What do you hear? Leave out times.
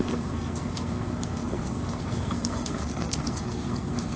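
Virginia opossum chewing and licking an ice cream drumstick, a steady run of small wet clicks and smacks.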